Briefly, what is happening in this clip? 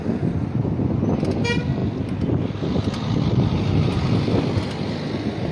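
Street traffic at night: a steady rumble of car engines and tyres on the road.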